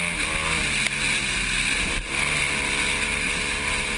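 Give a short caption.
Dirt bike engine ridden hard on a trail, the revs climbing and falling repeatedly with the throttle and gear changes.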